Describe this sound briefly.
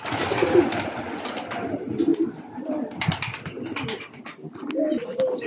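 A flock of pigeons cooing.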